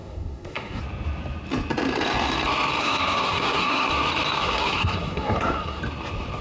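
Weber Workshops Key electric conical-burr espresso grinder grinding a dose of coffee beans. It starts about one and a half seconds in, is loudest for the next few seconds, then winds down. A sharp click comes near the end.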